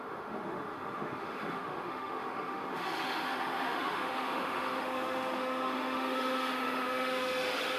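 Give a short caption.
Lamborghini R6.130 tractor's six-cylinder diesel engine running steadily under load while pulling a reversible plough through the soil.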